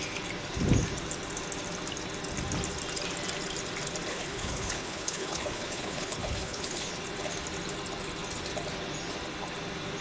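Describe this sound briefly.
Milk poured in a steady stream into a plastic blender jar over watermelon pieces and sugar, splashing as the jar fills.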